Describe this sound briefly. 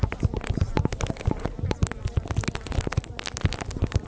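Dense, irregular crackling and popping over a steady low rumble, without a break.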